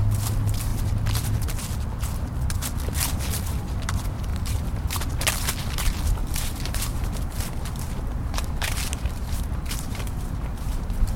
Appleton, WI, USA - Walk Between Con and Hiett
: The sound of crunchy leaves walking from the Con to Hiett, cutting along Main Hall Green.